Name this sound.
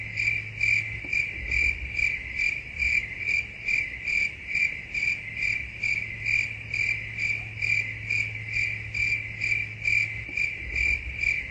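cricket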